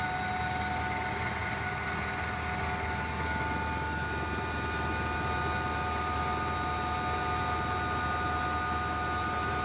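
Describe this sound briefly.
Helicopter cabin noise in flight: the turbine engines and rotor running loud and steady, a constant high whine of several tones over a dense rumble.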